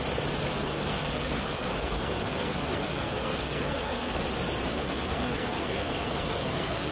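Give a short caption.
Small landscaped waterfall, two thin streams splashing over rocks into a shallow pool, making a steady, high hiss of falling water.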